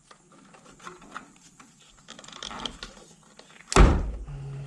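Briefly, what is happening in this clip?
Handling noise from stripping insulation off electrical cable at a plastic wall box: scattered clicks, scrapes and rustles of wire, with several dull thunks.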